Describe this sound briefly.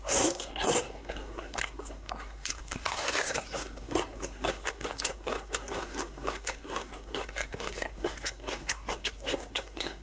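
Close-miked eating sounds: a person biting and chewing braised meat off the bone, an irregular run of short sharp bites and chews.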